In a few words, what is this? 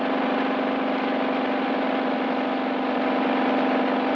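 motorcycle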